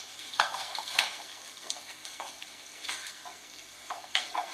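Wooden spatula stirring paneer cubes into simmering spinach purée in a frying pan: several sharp, irregular scrapes and knocks against the pan over a faint steady sizzle.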